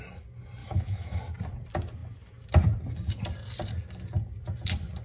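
Scattered small clicks, taps and scrapes of hands working a wire connector, with one louder knock about three seconds in, over a low steady hum.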